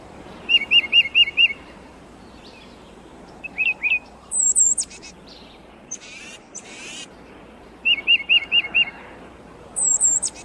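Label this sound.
titmouse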